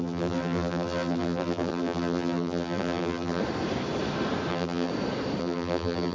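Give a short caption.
Freight cars (tank cars, boxcars, covered hoppers and centerbeam flats) rolling steadily past on the rails, a dense continuous rumble of wheels and cars.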